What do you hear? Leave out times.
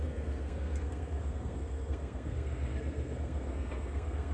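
Diesel-hauled passenger excursion train running by with a steady low rumble of engines and wheels on rail.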